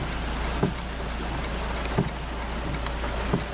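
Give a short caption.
Steady rain noise heard from inside a car, over a constant low hum.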